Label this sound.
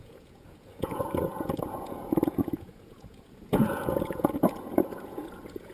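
water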